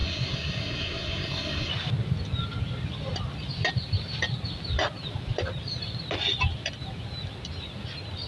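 Spatula knocking about five times against an iron wok while stirring noodles in water, sharp quiet clicks over a faint low hiss.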